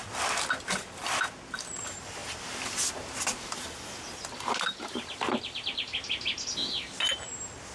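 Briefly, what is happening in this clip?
Hands opening a cardboard box and handling the metal pipes and resin-filled metal tins inside: scattered knocks and clinks.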